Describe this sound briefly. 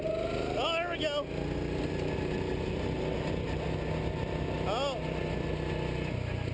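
Go-kart engine running steadily at speed, heard from onboard the kart.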